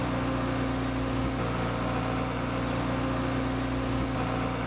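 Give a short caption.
Isuzu Elf dump truck's engine running and raised in revs to drive the hydraulics that slide and tilt the self-loader bed.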